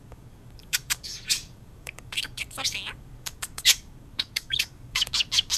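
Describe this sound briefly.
Budgerigar chattering to its reflection in a mirror.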